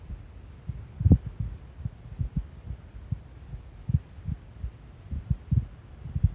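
Low, irregular thumps on the microphone, several a second, with one stronger thump about a second in.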